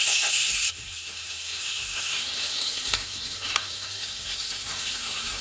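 Instant Pot Duo pressure cooker venting steam through its quick-release valve: a loud, high hiss that drops suddenly to a quieter hiss about a second in, with light crackling and spitting as the remaining pressure escapes after pressure cooking.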